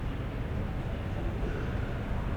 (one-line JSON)
{"title": "berlin, friedrichstr., kontorenhaus - entry hall", "date": "2010-12-23 12:40:00", "description": "a few meters away from the previous position, sides changed", "latitude": "52.51", "longitude": "13.39", "altitude": "45", "timezone": "Europe/Berlin"}